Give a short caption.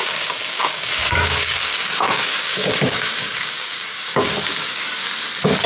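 Chopped onion, poblano pepper and diced meat sizzling in oil in a hot carbon steel wok, stirred with a wooden spatula that scrapes against the pan.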